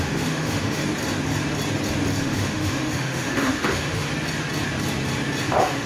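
Small drum coffee roaster running early in the drying phase: a steady motor and fan hum with the beans tumbling in a rapid, even rattle. Two sharp metal clinks come about three and a half and five and a half seconds in.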